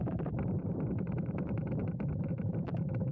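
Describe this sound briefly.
Motorboat engine running steadily under way at low speed, a constant low hum, with many small clicks and knocks over it.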